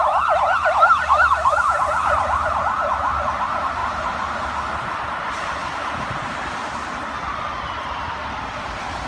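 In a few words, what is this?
siren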